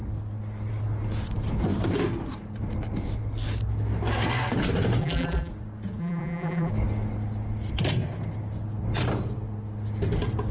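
Sheet-metal scrap ducting being handled on a loaded trailer: scraping and rubbing, with a couple of sharp metal clanks. A steady low hum runs underneath.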